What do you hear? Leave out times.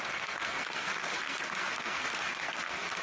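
Large theatre audience applauding: the dense, steady clapping of many hands, keeping an even level throughout.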